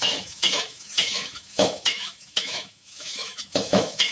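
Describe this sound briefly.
Metal spatula scraping and clanking against a stainless steel wok in quick repeated strokes as fried rice is stir-fried.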